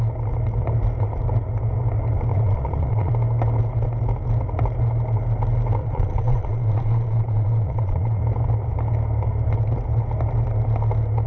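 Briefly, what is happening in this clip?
Bicycle tyres rolling over the planks of a wooden boardwalk: a steady low rumble.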